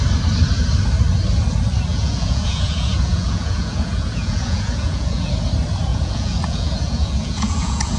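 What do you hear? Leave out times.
Twin-engine jet airliner's engines at takeoff thrust.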